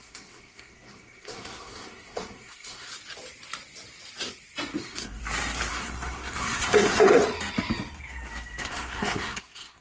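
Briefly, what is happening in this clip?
Grape vine leaves rustling and stems snapping as leaves are picked off by hand.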